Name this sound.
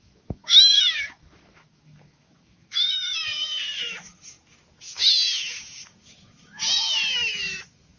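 kitten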